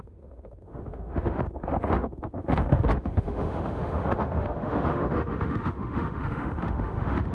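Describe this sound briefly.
Wind buffeting the microphone.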